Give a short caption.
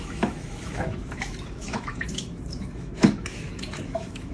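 Water running from a touchless faucet into a sink while hands are washed under it.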